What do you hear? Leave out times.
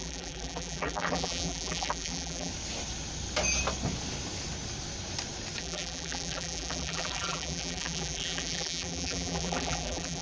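A few sharp knocks and clicks at irregular intervals.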